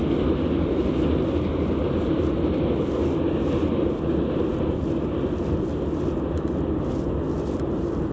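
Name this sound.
rumble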